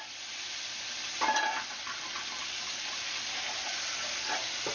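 Breaded chicken wings deep-frying in hot oil, a steady sizzle from the bubbling pan. A brief louder burst about one and a half seconds in.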